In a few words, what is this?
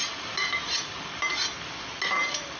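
curry sizzling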